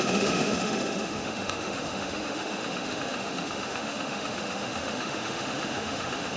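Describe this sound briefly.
Maxitrak 1-inch scale model Burrell traction engine running under steam, its cylinder, crosshead and valve gear working with a fast, even mechanical beat.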